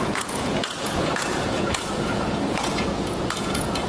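Speedball rackets striking the ball tethered to the central pole in a fast rally: about seven sharp cracks, roughly one every half second.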